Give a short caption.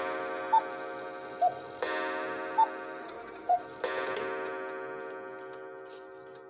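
A cuckoo clock calls the hour.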